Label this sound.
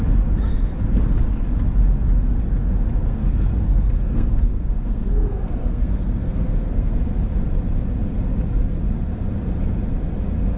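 car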